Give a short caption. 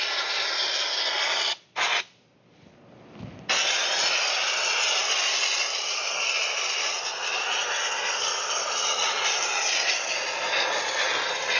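Compressed-air bedliner spray gun hissing as it lays on a texture coat, in long bursts broken by several short stops.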